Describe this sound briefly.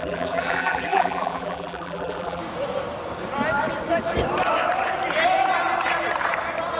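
Footballers shouting and calling to each other during a match, with a few sharp thuds of the ball being kicked, inside an inflatable sports dome.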